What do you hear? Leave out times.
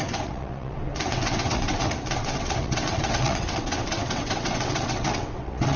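Fast, continuous typing on a Facit office typewriter.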